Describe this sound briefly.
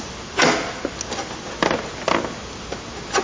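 Scattered light plastic clicks and taps from handling a Cadillac XTS dash trim panel and plugging in its ambient lighting wire connector.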